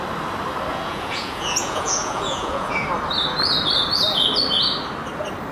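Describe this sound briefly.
Green-winged saltator (trinca-ferro) calling.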